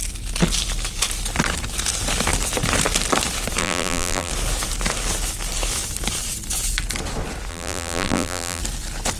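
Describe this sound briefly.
Fingers crushing and crumbling pieces of cornstarch and gym chalk into powder: a dense run of crisp crunches and crackles, with now and then a sharper louder crack.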